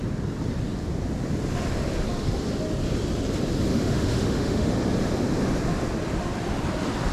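Ocean surf breaking and washing on the shore, swelling loudest about halfway through, with wind buffeting the microphone.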